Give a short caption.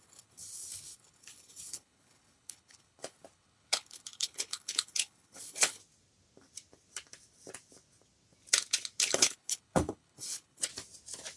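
Sheets of paper being handled and sorted by hand: irregular bursts of rustling and sliding as the sheets are picked up, shuffled and laid down, with brief pauses between them. There are a few sharp taps.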